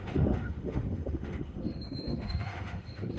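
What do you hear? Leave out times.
Loaded freight hopper cars of a Florida East Coast Railway train rolling slowly past with a low rumble and clunks as the train slows to a stop.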